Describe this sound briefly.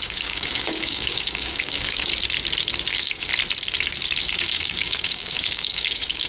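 Whole boiled potatoes frying in hot ghee in an aluminium karahi: a dense, steady sizzle and crackle, the potatoes just starting to brown.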